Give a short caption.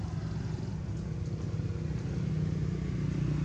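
A motor vehicle's engine running steadily, its low hum shifting in pitch a few times.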